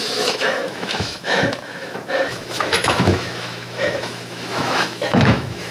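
Scuffling in a struggle between two people, with heavy breathing and a few soft thumps; the loudest thump comes about five and a half seconds in.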